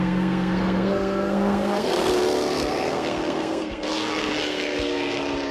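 A car engine and exhaust accelerating hard, the engine note climbing about two seconds in. The sound breaks off sharply about four seconds in, and the engine note then slowly falls as the car runs on.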